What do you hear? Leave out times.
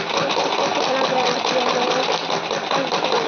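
Hand-operated kitchen chopper worked rapidly by hand, its blades churning banana milkshake.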